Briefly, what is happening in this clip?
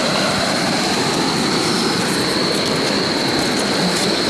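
Steady rush of river water, with a thin high-pitched tone held throughout.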